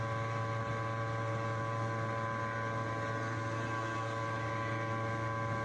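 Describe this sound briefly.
Suzuki two-stroke pickup engines running flat out at steady high revs, a loud engine note that holds one pitch without rising or falling.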